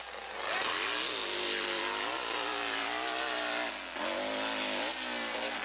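Hillclimb motorcycle engine revving hard under load up a steep dirt hill, its pitch rising and falling with the throttle and dipping briefly about three and a half seconds in and again about a second later. A high, wavering whistle starts near the end.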